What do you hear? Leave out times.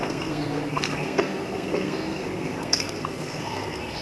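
Close-miked sounds of a person eating khichuri and fried vegetables with her fingers, chewing with her mouth closed.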